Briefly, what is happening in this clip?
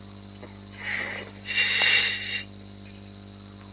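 An underwater diver breathing.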